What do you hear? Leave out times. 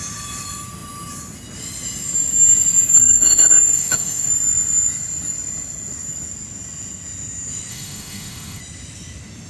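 Freight cars rolling past over a grade crossing, their steel wheels squealing on the rails in high-pitched screeches over a low rolling rumble.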